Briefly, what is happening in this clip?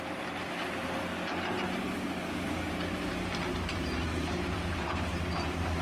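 Komatsu PC210 hydraulic excavators' diesel engines running under load while digging wet sand and mud, with scattered knocks and scrapes from the bucket working the ground.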